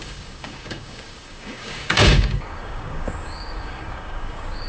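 A wooden door slamming shut once, about two seconds in, with a short echo in the room. Faint bird chirps follow.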